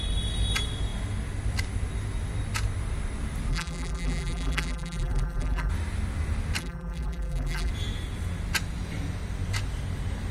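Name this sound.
clock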